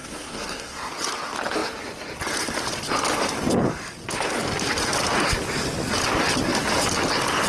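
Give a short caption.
Mondraker Foxy Carbon RR 29 mountain bike riding fast down a dirt trail: knobby tyres crunching and rolling over dirt and loose gravel, a continuous rushing noise that surges and dips with speed and bumps.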